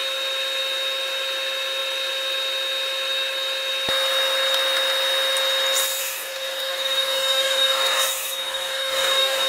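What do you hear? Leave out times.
Wooden handscrew clamps clicking and knocking as they are fitted and turned.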